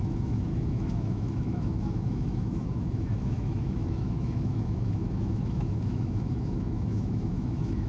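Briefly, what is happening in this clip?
Steady low cabin rumble inside an Airbus A330-200 airliner, unchanging throughout.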